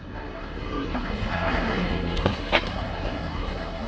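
Wind buffeting the microphone, a low rumble that builds up over the first second, with two sharp clicks about two and a half seconds in.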